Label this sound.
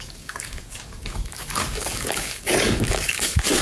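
slime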